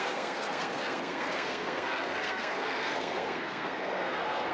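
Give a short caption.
Formation of Aermacchi MB-339 jet trainers taking off and flying low overhead: loud, steady jet engine noise.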